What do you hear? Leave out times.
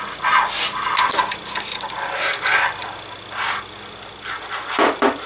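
Metal clicks, clinks and scraping as a hand crimper is handled and squeezed to crimp a lug onto a battery cable, with the tool and terminal knocking on a table.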